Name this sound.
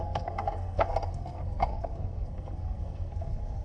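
car parts handling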